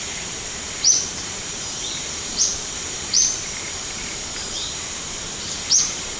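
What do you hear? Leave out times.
Forest ambience: a steady high-pitched insect drone.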